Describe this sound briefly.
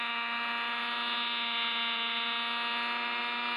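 O.S. .28 two-stroke glow (nitro) engine of a 1980 GMP Cricket RC helicopter running steadily in a low hover.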